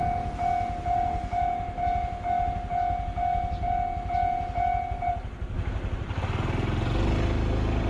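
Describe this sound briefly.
Japanese railway level-crossing warning bell ringing in a steady repeated pulse while a train passes over the crossing.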